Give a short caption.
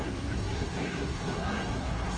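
Background chatter of people talking over a steady low rumble of city traffic.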